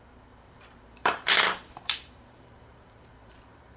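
A short burst of metallic clinking and clatter about a second in, with one more clink half a second later: metal hand tools knocking together as they are handled against a vise.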